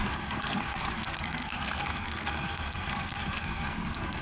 Šlavantai, Lithuania - Ants marching along a twig
Dual contact microphone recording of a twig, with a line of ants marching along back and forth. Impact of wind pressure can also be heard.